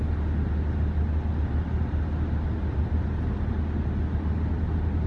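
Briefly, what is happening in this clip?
Car driving along the motorway, heard from inside the cabin: a steady low rumble of tyre and engine noise.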